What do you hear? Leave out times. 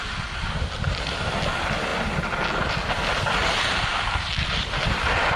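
Skis hissing and scraping over packed snow during a downhill run, with wind rumbling on the camera's microphone.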